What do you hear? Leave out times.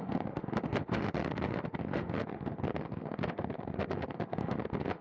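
Loud wind buffeting the microphone of a camera moving along a gravel road, mixed with the rumble of tyres rolling over the gravel.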